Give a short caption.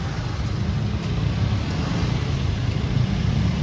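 Street traffic: motor vehicles running along the road, with a steady engine drone.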